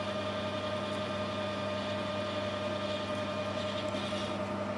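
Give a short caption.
Metal lathe running with its three-jaw chuck spinning, a steady whine over a low hum.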